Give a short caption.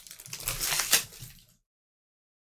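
Trading card foil packs and cards being handled and torn open, crinkling and rustling in five separate bursts, each cutting off sharply.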